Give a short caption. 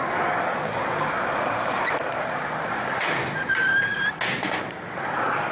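Skateboard wheels rolling on a concrete skatepark floor, with sharp clacks of the board popping and landing several times.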